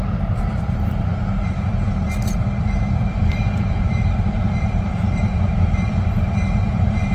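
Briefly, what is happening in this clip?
Diesel-electric locomotive approaching at low speed, its engine rumble slowly growing louder.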